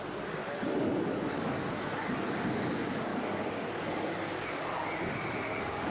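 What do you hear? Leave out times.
Several 1/10-scale electric 2WD RC buggies racing on a carpet track: a steady mix of motor whine and tyre noise, with faint rising whines as cars accelerate out of corners.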